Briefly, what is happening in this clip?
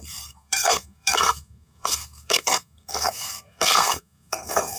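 Slotted metal spatula scraping and stirring semolina in an aluminium pan as it roasts for halwa.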